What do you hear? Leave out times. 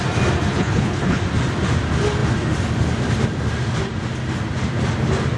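Long train of covered hopper grain cars rolling past close by: a steady rumble of steel wheels on the rails with rapid clickety-clack.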